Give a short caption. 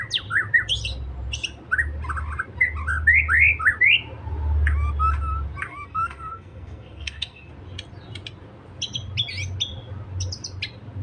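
Young wild white-rumped shama (murai batu) giving taunting challenge calls, a display that provokes a rival male. It is a busy, almost unbroken run of short chirps and quick down-slurred whistles.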